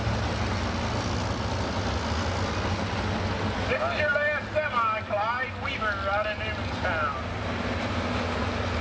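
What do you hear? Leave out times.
Diesel engine of a Peterbilt semi truck running under heavy load as it pulls a weight-transfer sled, a steady low drone throughout.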